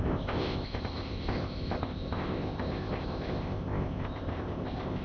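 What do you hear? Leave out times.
Wind rushing over the microphone of a paraglider pilot in flight: a steady, heavy rumble of wind noise.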